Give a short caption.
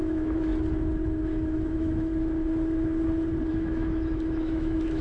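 Ninebot Max G30P electric scooter riding at a steady speed: a steady whine from its hub motor over a low rumble of tyres on pavement and wind.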